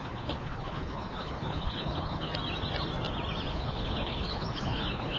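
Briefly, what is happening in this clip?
Outdoor woodland ambience fading in: birds chirping continuously over a steady low background noise.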